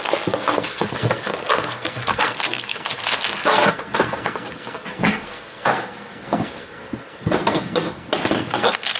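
Irregular crinkling and rustling of a trading-card pack's shiny wrapper and its cardboard box as the pack is taken out and handled. It goes quieter for a couple of seconds past the middle, then the crinkling picks up again.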